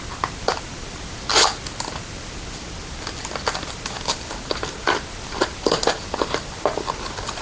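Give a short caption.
Hands opening and handling a pack of trading cards: scattered short crinkles and clicks of the wrapper and cards.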